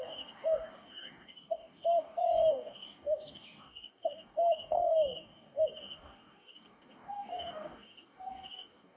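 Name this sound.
dove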